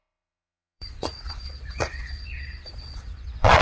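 A single shotgun shot about three and a half seconds in, sudden and loud, with a long echoing decay. Before it, faint open-air ambience with a few small clicks.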